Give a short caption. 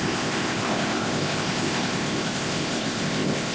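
Steady background noise of a small shop.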